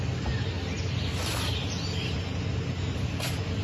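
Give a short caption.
A piano tune stops, and after a brief silence comes steady outdoor background noise with birds chirping now and then, plus a few faint clicks.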